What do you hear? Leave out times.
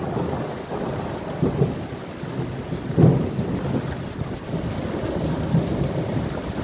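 Thunder.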